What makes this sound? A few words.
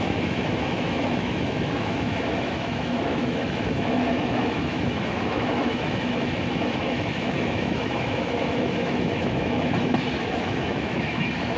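train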